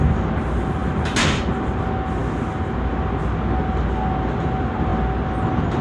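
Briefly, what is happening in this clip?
Tobu 20070 series electric train running, heard from inside the car: a steady rumble of wheels on rail with a thin steady whine.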